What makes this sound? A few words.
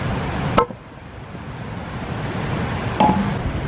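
cleaver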